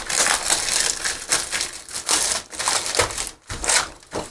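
Plastic shrink wrap on a trading-card hobby box crinkling and tearing as it is pulled off by hand, a dense crackle that thins to a few soft handling sounds in the last second or so.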